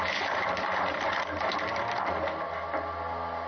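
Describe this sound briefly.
Hydraulic cart tipper on a small side-loader garbage truck dumping a plastic trash cart into the hopper, with the cart and lift rattling and knocking as the trash drops out. The truck's engine and hydraulics run steadily under it while the empty cart is lowered.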